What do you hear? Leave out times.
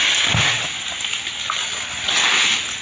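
Oil palm harvesting with a long-pole sickle at the crown: sharp snaps and cracks as fronds and a fruit bunch are cut.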